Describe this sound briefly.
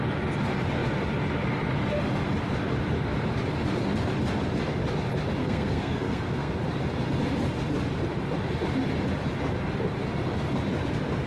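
Coal hopper cars of a freight train rolling past: a steady noise of steel wheels on rail, with clicking as the wheels cross rail joints.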